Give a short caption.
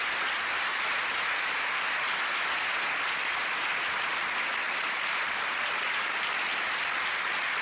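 Large theatre audience applauding: dense, steady clapping from many hands.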